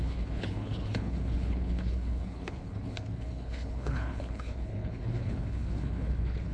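A low, steady rumble, with a few sharp clicks and knocks as a telescopic landing net and fishing rod are handled.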